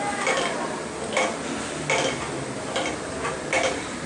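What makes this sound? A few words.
ticking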